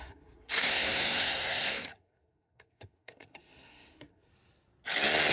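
Cordless drill with a socket bit running twice, driving a bolt into a motorcycle seat's backrest bracket: a steady run of about a second and a half, then a shorter burst near the end.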